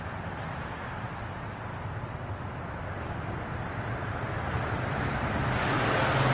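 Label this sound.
motorcycle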